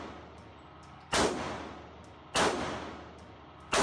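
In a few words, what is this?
gunshot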